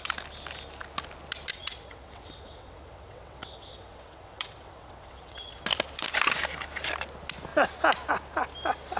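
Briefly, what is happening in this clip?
Ratchet of a hand-cranked come-along clicking in short runs as it is cranked, putting tension on a rope tied to an aluminum tent stake driven into frozen ground.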